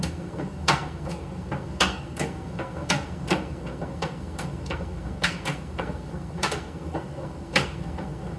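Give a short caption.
AEG heat pump tumble dryer in its sensing phase, turning the drum in slow tumbles.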